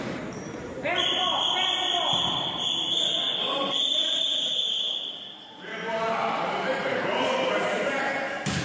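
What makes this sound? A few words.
scoreboard buzzer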